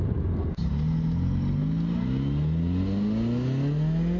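Nissan SR20DET turbocharged four-cylinder engine in a BMW E30 pulling under acceleration, its note climbing steadily with the revs from about a second in, heard from inside the cabin.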